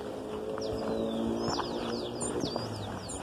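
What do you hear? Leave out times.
Several small birds chirping, with many quick falling calls throughout, over a few footsteps on a dirt path.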